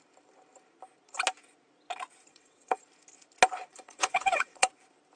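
Blue painter's tape being handled and trimmed with a Stanley knife against an aluminium casting: a series of short scratchy rasps with a couple of sharp clicks, the last rasp near the end longer and squeakier.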